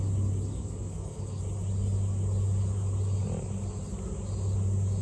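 A steady low droning hum that swells and fades about every two seconds, over an even background hiss.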